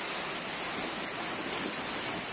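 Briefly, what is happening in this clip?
Heavy rain pouring down in strong wind onto corrugated metal roofs: a loud, steady, unbroken rush of noise.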